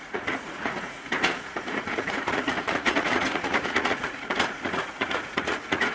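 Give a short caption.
Summer toboggan sled running fast down a stainless steel trough track: a continuous clattering rumble of the sled on the metal, full of fine rattles.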